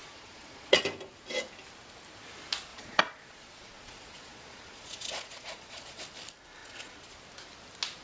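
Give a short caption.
A spatula clicking and scraping against a Copper Chef nonstick square pan while French toast is turned, over a faint frying sizzle.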